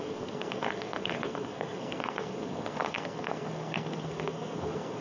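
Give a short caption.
Gray squirrel cracking and chewing seeds and nuts.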